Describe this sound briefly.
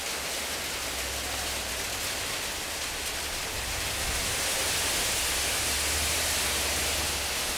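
Heavy rain pouring down onto a waterlogged road, a loud steady hiss.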